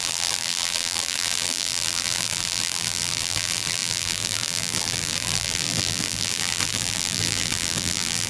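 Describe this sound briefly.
Steady rain pouring and splashing, with rolls of thunder rumbling low underneath.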